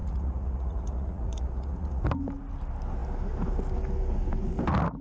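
Handling noise of a small action camera being lifted and carried: a steady low rumble and rubbing with a sharp knock a little over two seconds in, then a louder scrape near the end as it is set down on pavement.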